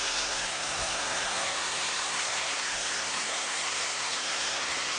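Concrete mixer truck discharging a load of concrete down its chute: a steady, even rushing noise like running water.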